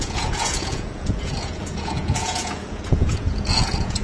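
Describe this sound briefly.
Suspended work platform's electric wire-rope hoist running in three or four short bursts, a steady mechanical whine.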